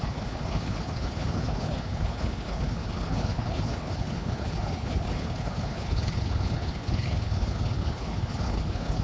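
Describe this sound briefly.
Heavy diesel truck engine idling steadily, a low hum that swells slightly now and then.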